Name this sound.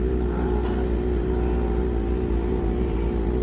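motorcycle engine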